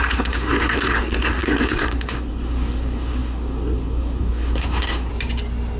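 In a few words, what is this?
paper rustling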